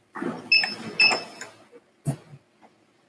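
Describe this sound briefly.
Handling noise near the lectern microphone.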